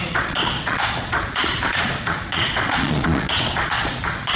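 Table tennis rally of forehand loops against blocks: the ball clicking sharply off the rubber paddles and bouncing on the table, about four or five ticks a second.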